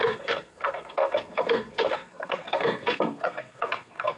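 Keystrokes on a TRS-80 Model I keyboard: a quick, uneven run of clacking key presses, several a second, typing a question into BASIC.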